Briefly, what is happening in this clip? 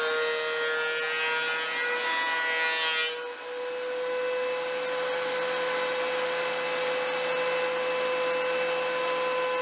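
DeWalt benchtop thickness planer running as boards are fed through it: a loud, steady high whine over a rushing hiss.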